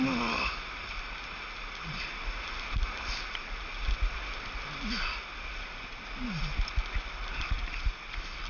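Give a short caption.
Big whitewater rapid rushing and churning around an oar raft, with water sloshing and splashing against the boat. Frequent sharp low thumps run through it.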